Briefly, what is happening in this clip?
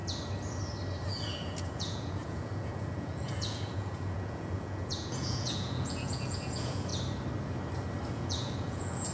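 Small songbirds calling around a seed feeder.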